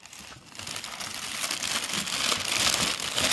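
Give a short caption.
Brown packing paper crinkling and rustling as gloved hands dig it out of a cardboard box.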